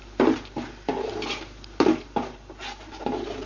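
Metal ladle scraping and stirring thick onion-tomato masala around a large metal pot, in a series of uneven strokes about every half second to second: the masala being sautéed.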